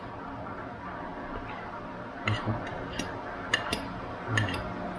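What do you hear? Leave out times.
Spoon and fork clinking lightly against a plate several times during a meal, as short scattered clicks over a steady background hiss.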